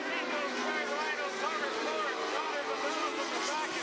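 Dwarf race cars' motorcycle-derived engines running on a dirt oval, their pitch rising and falling as they rev, with an indistinct voice mixed in.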